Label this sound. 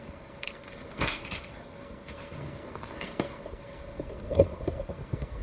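handling noise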